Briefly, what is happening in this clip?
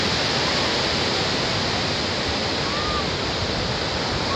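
Ocean surf breaking and washing up a flat sandy beach: a continuous, even rush of waves.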